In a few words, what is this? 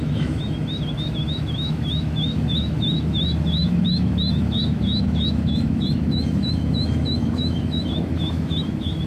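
duckling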